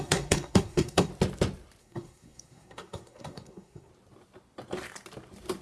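A quick run of sharp knocks and taps, about six a second over the first two seconds, then fainter scattered clicks with a short cluster near the end: handling noise on the handheld recording camera.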